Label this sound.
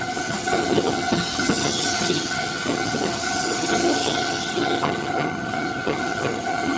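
train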